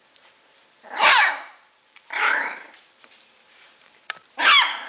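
Bichon Frise barking three times, each a short, sharp bark that falls in pitch.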